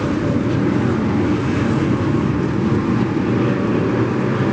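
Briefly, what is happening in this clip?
A field of sport modified dirt-track race cars running laps, their engines a continuous loud drone that swells now and then as cars pass.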